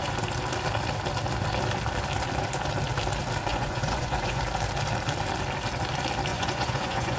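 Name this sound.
simmering pot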